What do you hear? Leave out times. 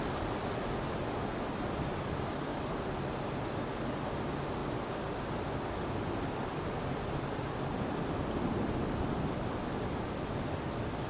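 Heavy thunderstorm downpour.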